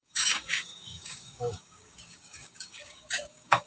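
A few short, faint scrapes and clicks from hands-on upholstery work on a fabric-covered sofa, its cover being pulled back and cut; the sharpest comes near the end.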